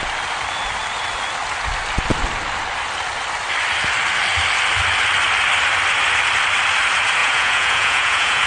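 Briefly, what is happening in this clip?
Audience applauding without a break.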